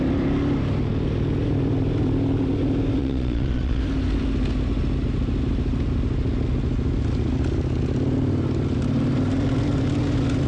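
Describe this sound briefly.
Four-wheel-drive vehicle's engine running steadily under load.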